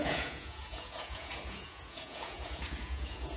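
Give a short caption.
Steady high-pitched insect chorus, typical of crickets, with a few knife strokes on a wooden chopping board.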